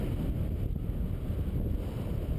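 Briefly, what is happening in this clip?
Wind noise from the airflow of paraglider flight buffeting the camera's microphone: a loud, steady low rumble.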